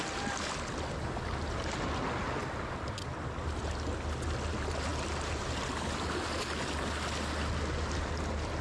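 Sea water washing in the shallows, with steady wind buffeting the microphone.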